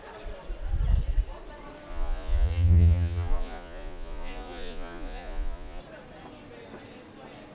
Cantoblanco Universidad, Madrid, España - Train station
It was recorded at the train station that is inside the university campus.
In this audio you can hear the voices of people talking and their steps. You can also hear the arrival of the train, the beep that indicates that the doors will be closed and finally the departure of the train.
Recorded with a Zoom H4n.
Madrid, Spain, 6 December, ~20:00